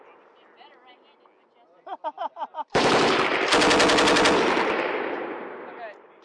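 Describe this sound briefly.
M240B machine guns firing short bursts, about ten in all at uneven intervals.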